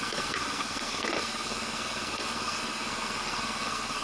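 Motorcycle engine running steadily at low revs, with a few short clicks in the first second and a half.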